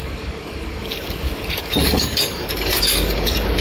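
Clear plastic bag wrapped round a small gasoline engine crinkling in short crackles as a hand grips and handles it, over a steady low rumble.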